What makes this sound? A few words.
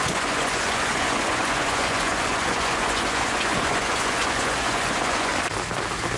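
water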